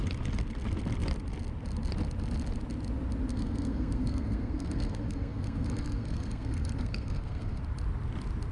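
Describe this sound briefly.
Electric bike being ridden at speed: a steady low rush of wind and tyre noise with scattered light clicks.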